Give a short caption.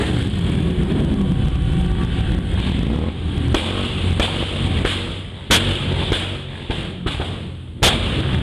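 A column of Harley-Davidson V-twin motorcycles passing at low speed, their engines and exhausts making a steady, loud, deep running sound.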